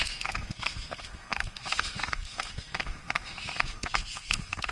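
Footsteps of a person moving through shallow snow and dry grass stems, an irregular string of steps and brushing of stalks.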